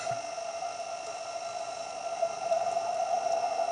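Steady underwater hum: a constant mid-pitched tone with fainter higher tones over a low hiss, and a few faint clicks, as picked up by a camera in an underwater housing.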